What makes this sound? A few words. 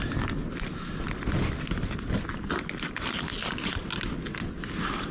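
food pouch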